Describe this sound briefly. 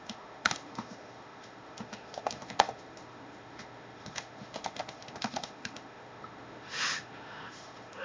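Typing on a computer keyboard: irregular single key clicks, spaced out with short pauses, as a short terminal command is typed in.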